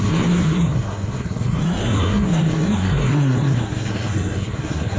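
Dirt bike engine revving in short throttle blips, its pitch rising and falling about three times as the bike is worked over river rocks, over the steady rush of stream water.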